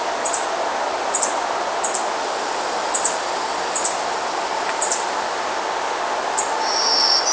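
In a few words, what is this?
wildlife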